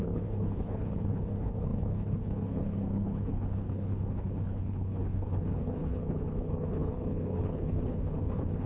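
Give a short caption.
Yamaha YZF-R7's parallel-twin engine through a Toce full-system exhaust, running steadily under way.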